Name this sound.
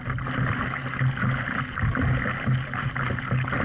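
water lapping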